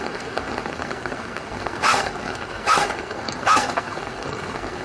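Three shots from a shooting-gallery air rifle, fired in quick succession a little under a second apart, each a sharp crack with a brief ring.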